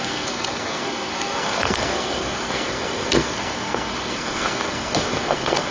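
Cats scrambling after a laser dot on carpet: scattered light taps and clicks, the sharpest about three seconds in and a quick cluster near the end, over quiet room tone.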